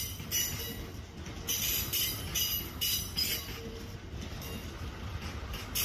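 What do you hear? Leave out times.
Freight train wagons rolling past over a steady low rumble.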